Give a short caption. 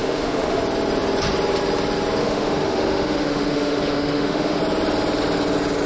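Steady multi-tone hum of a stationary Shizuoka Railway 1000 series electric train's onboard machinery running.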